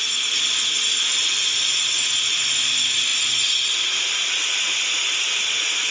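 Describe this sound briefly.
Loud, steady machine whir and hiss.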